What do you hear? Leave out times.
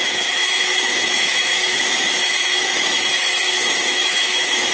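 Handheld electric beater running at a steady whine, whisking whipping powder and milk into cream.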